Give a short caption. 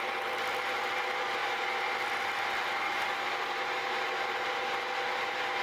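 Vertical milling machine running an end mill through a slow finishing pass along the edge of a metal plate: a steady machine hum with several held tones under an even cutting noise.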